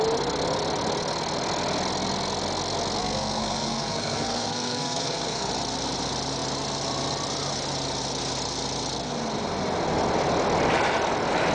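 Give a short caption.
Detroit Diesel Series 50 four-cylinder diesel of a 1996 NovaBUS RTS transit bus idling. A steady whine rides over it.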